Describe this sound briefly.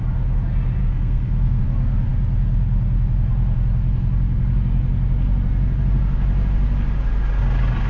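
Steady low drone of a car's engine and tyres as it drives along a town street.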